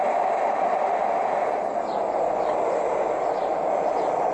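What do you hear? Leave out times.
Propane torch flames burning with a steady, even rushing hiss while heating a hardened-steel jackhammer chisel tip toward red heat for hardening.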